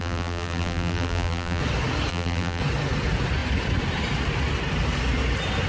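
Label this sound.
garbage truck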